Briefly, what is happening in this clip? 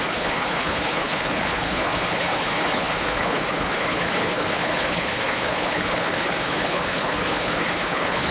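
Engine idling steadily: an even low hum.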